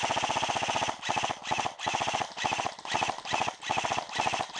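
Airsoft rifle firing on full auto: a rapid stream of shots for about the first second, then a string of short bursts about half a second apart.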